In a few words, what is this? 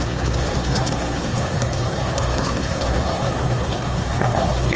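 frying food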